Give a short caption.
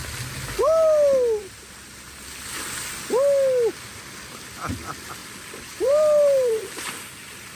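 Water jets of a large fountain splashing steadily.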